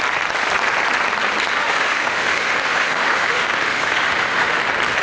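An audience of students applauding: sustained clapping from many hands.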